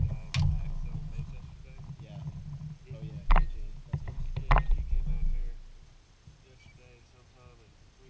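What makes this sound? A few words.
gear handling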